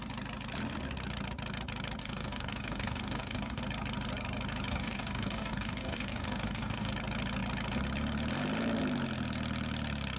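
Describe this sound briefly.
Bertone Stratos Zero's four-cylinder V4 engine running at idle through its twin exhausts.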